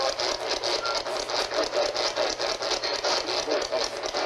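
Spirit box sweeping through radio stations: a steady chopping hiss of static broken into short bursts several times a second.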